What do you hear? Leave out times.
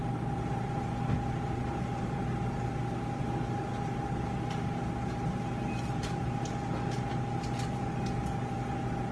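Steady machine hum of operating-room equipment, with a constant mid-pitched tone over a low drone.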